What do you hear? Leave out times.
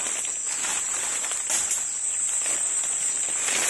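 Steady high-pitched insect drone, with footsteps, rustling and a few sharp snaps of twigs and leaves in dense undergrowth.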